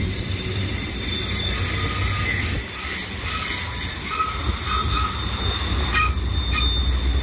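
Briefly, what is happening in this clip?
Freight cars of a long manifest train rolling through a tight curve: wheel flanges squealing against the rail in long, high, steady whistles that shift in pitch and overlap, over a steady low rumble of the wheels, with a few sharp clanks.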